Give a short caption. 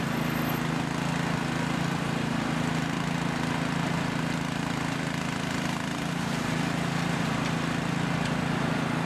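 A small engine runs steadily with an even hum.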